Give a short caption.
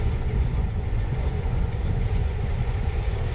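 Wind rushing over the microphone of a camera on a moving bicycle, a steady low rumble.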